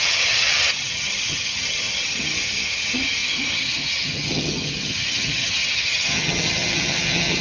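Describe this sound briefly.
Steam hissing loudly and steadily from an Andrew Barclay 0-4-0 saddle tank steam locomotive standing in steam.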